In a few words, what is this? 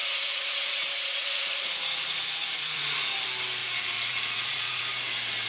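angle grinder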